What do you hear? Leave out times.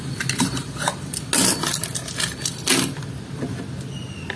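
Plastic gallon jug and small plastic bottle being handled: scattered sharp clicks and knocks as the jug's cap is unscrewed and the bottle filled and set down, over a steady low background hum.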